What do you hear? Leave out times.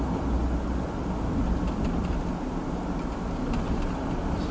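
Car driving at about 35 mph, heard from inside the cabin through a dash cam: a steady road and engine rumble.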